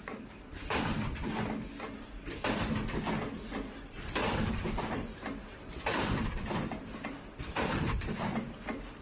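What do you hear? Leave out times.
Richpeace surgical mask production line running.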